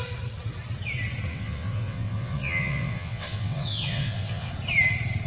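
Steady low rumble of a motor vehicle engine running. Over it come four short, high chirps, each falling in pitch, spaced about a second apart.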